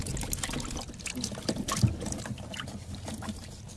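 Scattered knocks and clatter from handling aboard a small boat at the water's edge, over a steady low rumble.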